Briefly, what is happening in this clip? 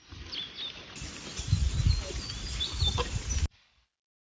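A short, high animal call.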